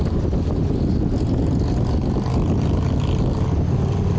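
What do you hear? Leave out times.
A motor vehicle's engine running steadily.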